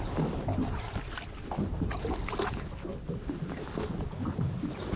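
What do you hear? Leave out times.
Water splashing and sloshing at the side of a boat as hands work in it over the gunwale, with scattered short knocks and a steady low rumble of wind on the microphone.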